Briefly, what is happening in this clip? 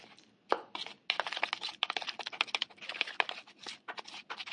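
Metal spoon stirring a thick yogurt and spice marinade in a bowl: quick, irregular wet scraping and clicking of the spoon against the bowl.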